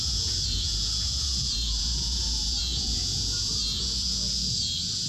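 Steady, high-pitched chorus of summer insects, typical of crickets, running without a break, with a low steady rumble underneath.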